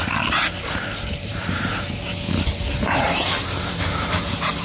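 American bully dogs breathing and sniffing at close range: a few brief, soft breaths or snuffles.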